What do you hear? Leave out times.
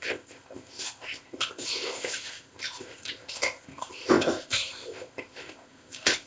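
Two people eating instant noodles from steel plates: irregular scraping and tapping of plastic forks on the metal plates, mixed with noodle slurping and chewing.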